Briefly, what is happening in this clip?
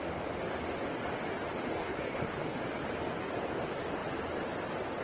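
Stream water pouring into a rocky pool, a steady loud rush that does not let up.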